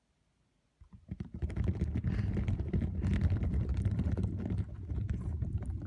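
Orbeez water beads jostling and clicking against one another in water: a dense run of small clicks over a low rumble that starts about half a second in.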